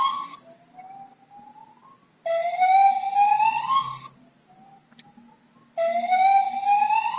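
Gibbon calling: three loud, long notes, each rising steadily in pitch, with fainter rising notes between them.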